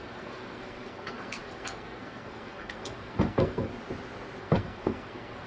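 Small hex key working the screws of a scroll pump's inlet flange: a few faint ticks, then a cluster of sharp metal clicks and knocks a little past halfway and two more near the end.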